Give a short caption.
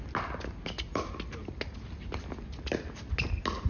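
Pickleball rally: a series of sharp pops as paddles strike the plastic ball, beginning with the serve, with fainter footsteps and scuffs on the hard court between hits.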